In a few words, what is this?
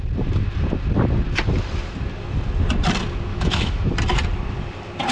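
wind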